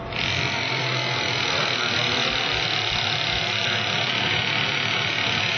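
Greenlee EK425 battery-powered hydraulic crimping tool running its motor and pump steadily through a crimp, starting about half a second in. The tool is working normally after being submerged in water.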